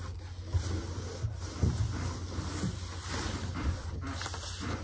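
Paper picture cards being slid and tapped across a tabletop as they are sorted into groups, with soft scraping and paper rustling.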